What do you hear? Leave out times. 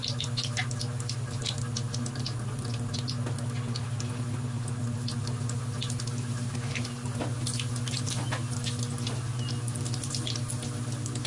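Bread pieces deep-frying in a wok of hot oil.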